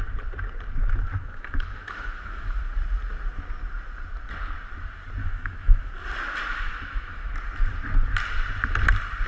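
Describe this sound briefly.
Steady rushing noise and low wind rumble on a helmet-mounted camera as its wearer skates in a hockey game, broken by a few sharp knocks.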